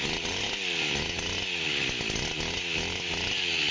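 Small two-stroke brush-cutter engine (Robin-type 411) running on oil-mixed fuel, its pitch rising and falling repeatedly.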